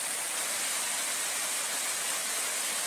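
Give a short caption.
Steady rush of river water churning at the foot of a concrete wall: an even, unbroken hiss.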